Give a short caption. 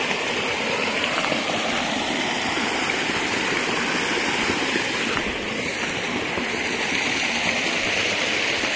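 A small mountain stream splashing and trickling over a rocky cascade.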